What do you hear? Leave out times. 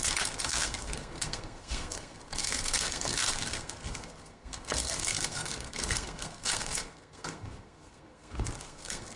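Foil trading-card pack wrappers crinkling and tearing as they are ripped open by hand, in irregular bursts with short pauses between them.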